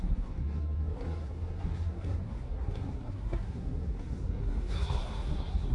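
Water lapping at a small boat's hull, with wind buffeting the microphone over a steady low rumble. Near the end a short hissing rush with a thin whistle in it rises for about a second and a half.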